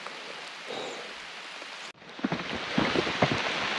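Rain falling, a steady hiss. About two seconds in, the sound cuts out for a moment and comes back louder, with many separate drops striking close by.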